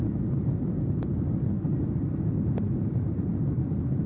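Cabin noise of a Boeing 737-800 taxiing, heard from a seat over the wing: a steady low rumble from the CFM56 engines at low power and the rolling aircraft, with a few faint, sharp clicks at uneven intervals.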